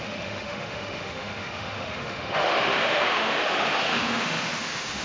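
Top fuel dragster's supercharged, nitromethane-burning V8 running at full throttle, very loud and noisy. About two and a half seconds in it jumps abruptly louder and brighter.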